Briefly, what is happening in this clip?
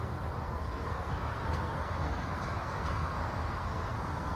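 Empty intermodal well cars of a freight train rolling past: a steady noise of steel wheels on the rails with a low hum underneath.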